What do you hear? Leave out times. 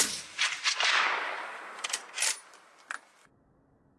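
Suppressed .308 Winchester rifle shot from a Marlin X7VH with a Stalon Whisper suppressor, in an indoor range.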